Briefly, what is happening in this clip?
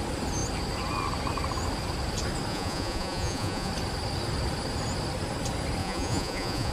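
A steady high insect drone with birds calling over it.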